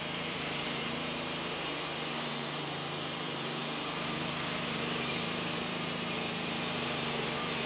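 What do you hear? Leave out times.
EZ Boardwalk 40 portable bandsaw mill cutting through a log: the engine runs steadily under load beneath the loud hiss of the band blade in the wood.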